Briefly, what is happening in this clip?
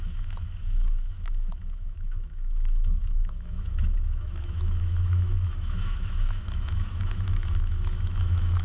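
Wind buffeting the microphone of a camera mounted on the outside of a moving car, over the hiss of tyres throwing spray off wet pavement, with scattered ticks of raindrops hitting the camera.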